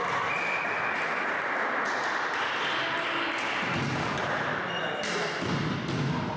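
Volleyball rally noise echoing in a sports hall: players shouting and calling over one another, with the ball being struck and the sharp taps of shoes on the court.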